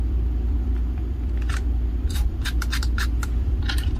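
Photo print and cardstock being handled and slid on a scrapbook page: a quiet start, then from about halfway a quick run of short crisp paper scratches and clicks, over a steady low hum.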